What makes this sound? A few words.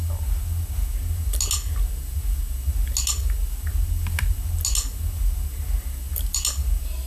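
clicking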